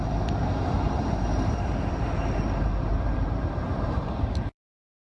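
Wind buffeting the microphone and rolling noise of a bicycle being ridden: a loud, steady rush with a heavy low rumble. It cuts off abruptly about four and a half seconds in, leaving dead silence.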